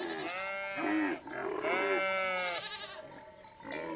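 Sheep bleating: several long, overlapping calls with wavering pitch.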